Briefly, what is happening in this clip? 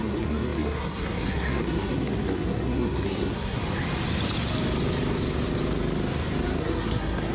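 Go-kart engine running hard on track, its pitch repeatedly rising and falling with the throttle.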